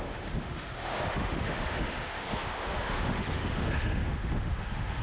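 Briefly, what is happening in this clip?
Wind buffeting the microphone over choppy sea water washing against shoreline rocks.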